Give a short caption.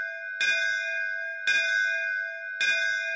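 Temple bell (mandir ghanta) rung steadily.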